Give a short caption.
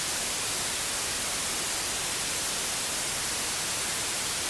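Loud, even static hiss from a narrow-FM receiver tuned to the ISS downlink on 145.800 MHz.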